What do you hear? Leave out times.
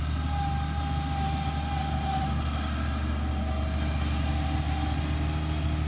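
Bobcat MT55 mini track loader's diesel engine running steadily while the machine drives and raises and lowers its bucket.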